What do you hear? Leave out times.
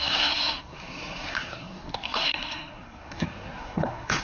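Eggs being cracked on the rim of a stainless steel mixing bowl: sharp taps of shell against metal and the crackle of shells being pulled apart.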